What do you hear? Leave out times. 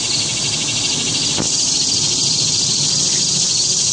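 A steady, high-pitched chorus of insects.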